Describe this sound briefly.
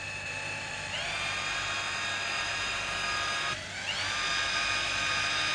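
Electric motor of a Betamate two-part urethane applicator gun whining steadily as it drives the pistons and mixer, pushing out a bead of windscreen adhesive.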